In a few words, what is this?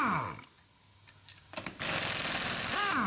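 impact wrench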